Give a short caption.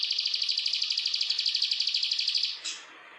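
Plain prinia (Prinia inornata) singing.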